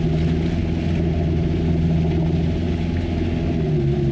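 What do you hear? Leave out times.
Engine of an off-road all-terrain vehicle driving steadily over a muddy forest track, heard from inside the cab.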